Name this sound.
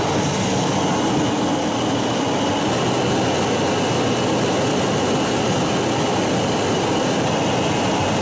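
jet engine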